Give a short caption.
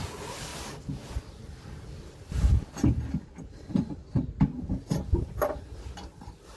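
Handling noise as a plastic waste water tank and its corrugated waste hose are worked into their mounting brackets.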